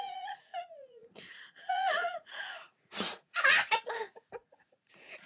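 Girls laughing and squealing in high-pitched voices, in a string of short bursts.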